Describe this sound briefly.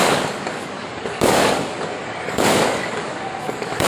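Aerial fireworks bursting overhead.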